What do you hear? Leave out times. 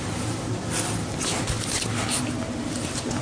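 Intermittent soft rustling and handling noises, about half a dozen short scrapes and rustles, over a faint steady low hum.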